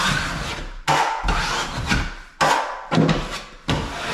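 Scraping strokes along a plasterboard joint as paper joint tape bedded in joint compound is smoothed down, about five strokes, each starting sharply and fading.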